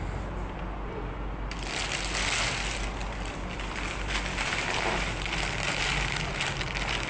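Thin black plastic parcel wrapping crinkling and rustling as hands handle the package, starting about one and a half seconds in, over a low steady hum.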